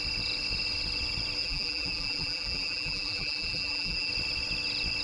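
Night insect chorus: steady high-pitched trilling of crickets, with a few short chirps near the start and again near the end.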